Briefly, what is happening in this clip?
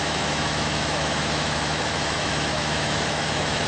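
Piper PA-28-181 Archer's four-cylinder Lycoming O-360 engine and propeller droning steadily in level flight, heard from inside the cabin.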